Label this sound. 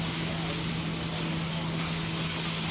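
engine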